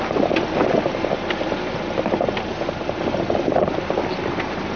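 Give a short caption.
Off-road vehicle crawling slowly over a rough, rocky dirt trail: a low running rumble broken by irregular knocks and crunches as the tyres and suspension go over rocks and ruts.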